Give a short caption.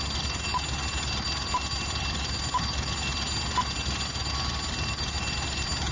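Alarm clock bell ringing continuously and loudly.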